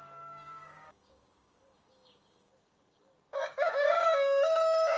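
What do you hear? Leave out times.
A white splash Brahma rooster crowing.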